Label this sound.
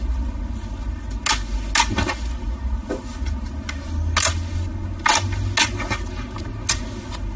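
slime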